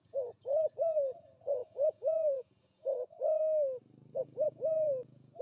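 Spotted dove cooing: a repeated phrase of two short coos and a longer, falling coo, heard about four times.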